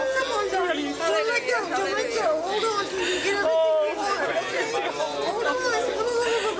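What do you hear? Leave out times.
A congregation's many voices praying aloud at once, overlapping into a steady babble with no single voice standing out.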